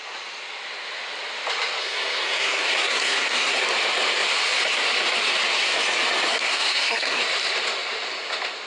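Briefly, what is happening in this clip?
JR West 227 series electric multiple unit, two two-car sets coupled, passing close by on the rails.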